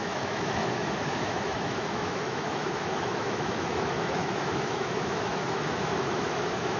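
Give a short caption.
Whitewater rapids rushing, a steady, even roar of churning water.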